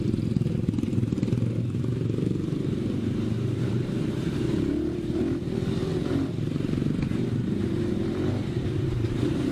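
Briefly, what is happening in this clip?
Dirt bike engine running, its pitch rising and falling as the throttle is worked.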